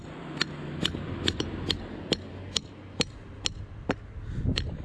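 Claw hammer striking the head of a long steel bolt, driving it through the joined curb ramp sections: a steady run of sharp taps, about two a second.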